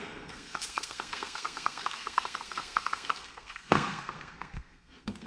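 Wet clear paint protection film crackling and crinkling as it is pulled back off the paint and headlight, with a denser run of small crackles and then one louder, sudden rustle of the sheet about four seconds in.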